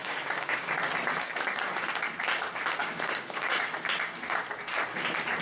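Applause from a small audience, with one person clapping close by.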